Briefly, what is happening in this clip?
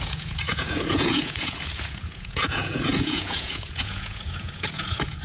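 A metal digging blade on a long wooden pole striking and scraping into hard, dry earth, digging out a tarantula burrow: irregular sharp knocks.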